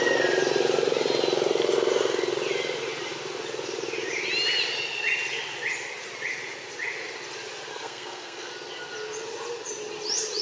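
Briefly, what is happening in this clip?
Birds chirping: many short, falling chirps and twittering calls repeated throughout.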